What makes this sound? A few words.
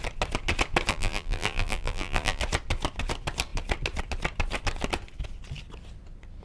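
playing cards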